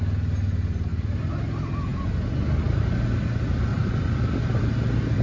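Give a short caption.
Riding a Cyrusher Montta electric bike.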